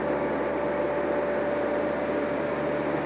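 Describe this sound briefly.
Steady rush of air in the cockpit of a small electric airplane in flight, with a faint steady whine running under it.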